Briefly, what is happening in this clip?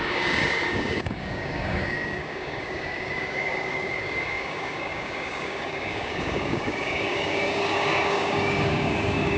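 Jet engines of a Spirit Airlines Airbus A320-family airliner taxiing on low thrust.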